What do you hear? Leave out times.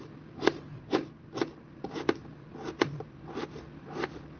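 Kitchen knife chopping carrots into strips on a plastic chopping board.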